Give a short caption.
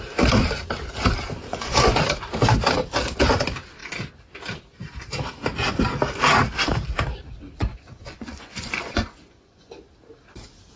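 A thin metal utensil scraping and clicking against a black frying pan as fried pastries are pried off it.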